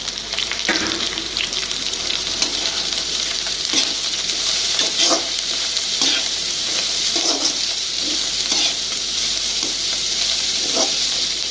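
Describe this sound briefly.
Chopped vegetables sizzling as they are stir-fried in a metal kadai, with a spatula scraping and tapping against the pan.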